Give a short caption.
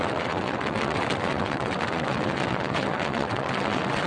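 Steady rush of wind on the microphone mixed with wheel-on-rail noise, heard from the open doorway of a passenger coach with the train running at full line speed.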